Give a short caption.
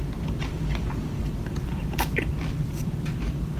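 Close-up chewing and small mouth sounds of someone eating an acai bowl, with scattered light clicks and scrapes of a plastic spoon against a plastic cup, over a steady low hum.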